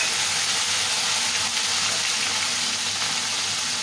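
Onion paste and garlic-cumin paste sizzling steadily in hot oil in a wok, the start of frying the spice paste for a fish curry.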